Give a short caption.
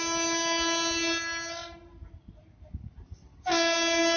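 A train's locomotive horn sounds two steady blasts.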